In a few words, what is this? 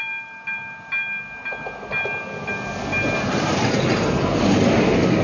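train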